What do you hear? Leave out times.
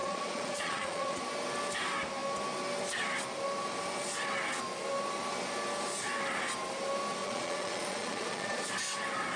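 Wet-extraction vacuum cleaner running with a steady, slightly wavering motor whine, its nozzle sucking water and dirt out of fabric car-seat upholstery.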